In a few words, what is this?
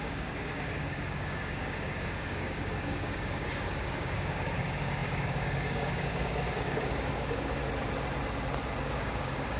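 truck engine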